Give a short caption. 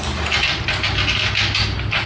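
Irregular clicks, taps and short scrapes of small hardware being handled, over a steady low hum.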